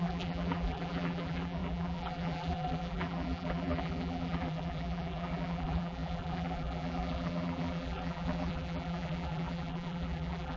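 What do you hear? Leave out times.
Daewoo SL400LC-V hydraulic excavator running and working its boom, arm and swing: a steady diesel engine note that shifts now and then as the load changes.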